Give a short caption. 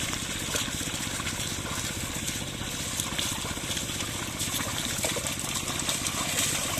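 Bullocks' hooves and a wooden leveling plank sloshing through flooded paddy mud, over a steady low rumble.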